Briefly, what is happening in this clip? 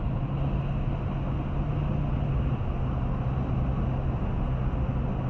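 Vehicle cruising at highway speed: a steady engine drone with a low hum under constant road noise.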